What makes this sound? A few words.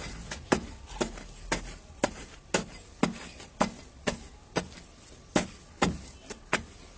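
dirt chipping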